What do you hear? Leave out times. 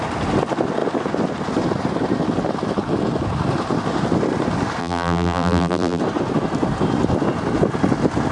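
Single-cylinder diesel engines of two-wheel walking tractors running steadily under load as they drag harrows through a flooded rice paddy, mixed with wind noise on the microphone.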